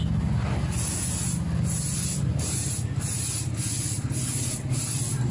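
Spray paint hissing from a nozzle in about eight short, evenly repeated bursts, each about half a second long, as coats are laid on.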